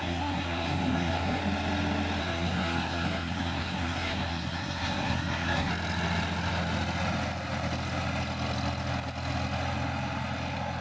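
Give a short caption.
Sonalika DI-50 RX tractor's diesel engine running steadily under load while it pulls a rotary tiller through dry soil.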